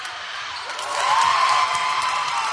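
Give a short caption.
A basketball dribbling on a hardwood gymnasium floor during play, with shouting voices from players and spectators rising and falling around it.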